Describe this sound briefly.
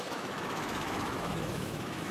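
Road traffic: vehicle engines rumbling past.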